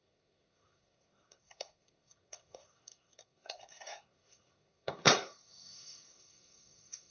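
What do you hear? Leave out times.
Handling noise from a FED 5 rangefinder camera.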